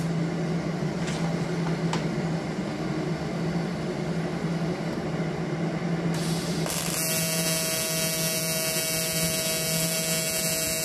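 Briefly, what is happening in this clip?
TIG welding arc from an Everlast Typhoon 230 inverter welder, a steady buzzing hum made of many even tones.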